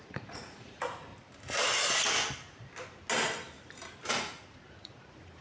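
Manual rail tile cutter working a porcelain floor tile: a few light clicks of the handle and carriage, then a scratchy scrape of the scoring wheel across the tile about one and a half seconds in. About a second later comes a sharp crack as the tile snaps along the score, then a shorter knock and scrape as the pieces are handled.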